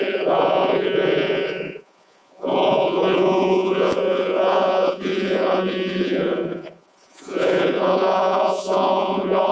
Avenue de la Libération, Peynier, France - commémoration aux volontaires Ukrainiens en 40
Exilés politiques ou réfugiés économiques, quelques milliers de volontaires Ukrainiens s'engagent dans la légion étrangère et se retrouvent à Peynier près de Marseille en 1940.
La municipalité de Peynier, la légion étrangère, l'association des descendants des volontaires Ukrainiens de la légion étrangère se retrouvent chaque année le 2 novembre pour en rappeler le souvenir.
Political exiles or economic refugees, a few thousand Ukrainian volunteers join the foreign legion and meet at Peynier near Marseille in 1940.
The municipality of Peynier, the foreign legion, the association of the descendants of Ukrainian volunteers of the foreign legion meet every year on November 2 to remember the memory.
2 November 2018, 09:30